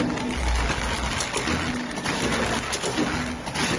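Drip coffee bag packing machine running, cycling with a repeating pattern of clicks, a short low hum and a brief tone about every one and a half seconds.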